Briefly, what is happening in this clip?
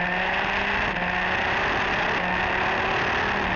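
Modena KZ 125 two-stroke single-cylinder kart engine at racing speed, its note rising and falling steadily over and over as the driver accelerates and lifts.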